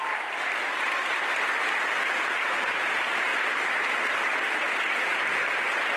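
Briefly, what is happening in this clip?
Sustained applause from an audience and choir clapping together, dense and steady throughout.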